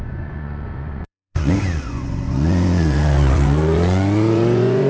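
A steady engine drone cuts off abruptly about a second in. After a moment of silence a loud engine revs, its pitch dipping twice and then climbing steadily as it accelerates.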